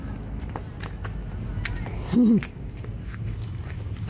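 Footsteps of a person hopping along a hopscotch grid on concrete pavement: scattered light taps and scuffs of shoes. A brief voiced sound about halfway through is the loudest moment.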